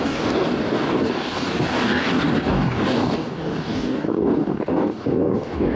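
Snowboard edge scraping and sliding on hard-packed snow while side-slipping down a steep slope, with wind on the microphone. From about three and a half seconds in, it comes in repeated swishes.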